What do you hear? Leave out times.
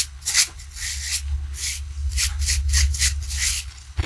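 Flat bristle paintbrush stroked back and forth over an oak disc, applying wood stain.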